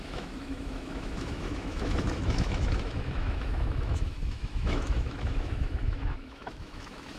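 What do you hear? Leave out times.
Wind buffeting a fast-moving microphone with a heavy low rumble, a faint steady hum and scattered knocks and rattles.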